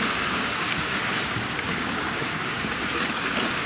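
Small sea waves washing and lapping among the rocks of a stony shoreline, a steady hiss of moving water.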